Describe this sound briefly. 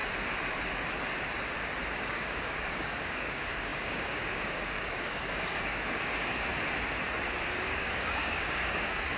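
Small sea waves breaking and washing up the sand at the shoreline: a steady, even rush of surf.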